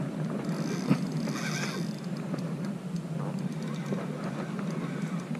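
Spinning reel cranked steadily to retrieve a lure: the handle and rotor turning with a low, even whir and faint ticks. A brief high-pitched sound about a second in.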